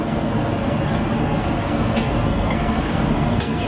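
Steady loud roar of a high-pressure gas wok burner running at full flame, with a couple of light clinks of a metal ladle against the wok.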